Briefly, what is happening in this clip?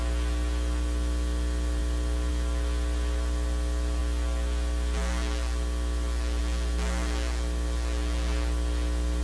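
Steady electrical mains hum with a stack of steady overtones, picked up on the chamber's audio feed while no microphone is in use.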